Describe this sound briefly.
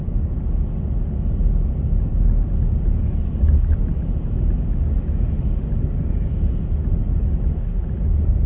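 Steady low rumble of a car driving on a wet road, heard from inside the cabin, with a hiss of tyres on the wet surface.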